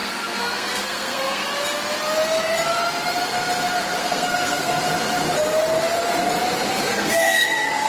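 Tren de la Costa electric train pulling away from the platform, its traction motors whining and rising steadily in pitch as it accelerates, dipping briefly about five and a half seconds in before climbing again. A higher squeal joins for about a second near the end as the sound fades out.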